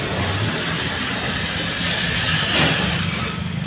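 City street traffic: motor vehicle engines running, with a short loud rush of noise about three seconds in.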